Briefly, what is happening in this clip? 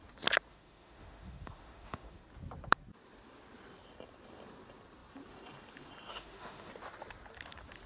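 Rough stones and coarse sand crunching and scraping as they are handled and packed under a bogged-down van's front tyre, with a few sharp knocks of stone on stone standing out.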